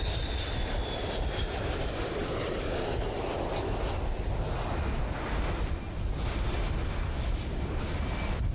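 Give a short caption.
Boeing 727 tri-jet on landing approach, its JT8D turbofan engines running with a deep rumble.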